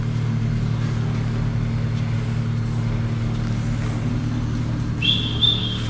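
A steady low mechanical hum. A short, high two-part chirp comes about five seconds in.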